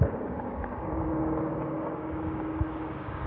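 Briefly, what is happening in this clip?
Ford Mustang GT's Coyote 5.0 V8 exhaust, with long-tube headers, an X+H pipe and no mufflers or resonators.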